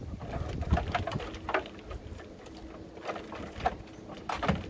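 Irregular knocks and clatters of tools and drain equipment being handled and stowed in the back of a van, over a faint steady hum.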